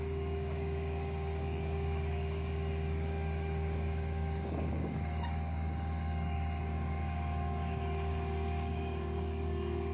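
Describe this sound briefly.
Diesel engine of a JCB 260T compact track loader running steadily under throttle, with a few metal clanks as its tracks climb the steel trailer ramps.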